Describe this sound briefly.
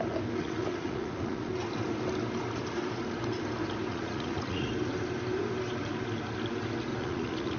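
Water running from the tap of a plastic water container into a steel tumbler, over a steady low hum.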